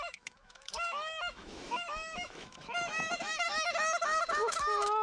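Canada goose honks and clucks in quick runs of short calls, easing off briefly near the start and building again into dense calling toward the end, with one lower, longer note near the end.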